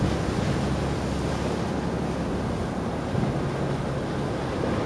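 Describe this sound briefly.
Wind buffeting the microphone and open-ocean waves washing past a boat under way, with the boat's engine humming low and steady underneath.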